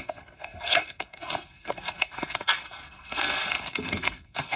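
A small cardboard box being opened, with two sharp clicks of the flap about half a second apart. Then a clear plastic zip-lock bag holding a folding knife is drawn out and crinkles for about a second.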